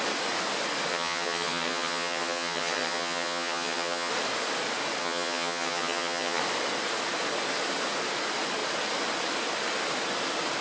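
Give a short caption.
Shallow mountain stream flowing over a stony bed and small riffles: a steady, even rush of water that does not change.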